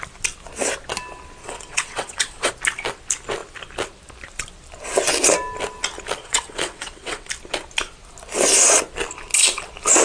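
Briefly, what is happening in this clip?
Close-miked chewing of chewy jjolmyeon noodles, with wet mouth clicks throughout.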